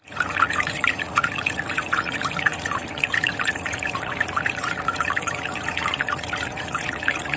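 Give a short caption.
Aquarium water trickling and splashing steadily, like a filter or spout outflow falling into the tank, with a faint steady hum underneath.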